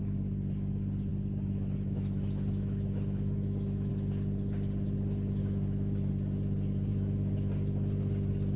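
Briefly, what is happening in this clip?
Small tracked excavator's engine running steadily as the machine drives toward the listener, slowly growing louder.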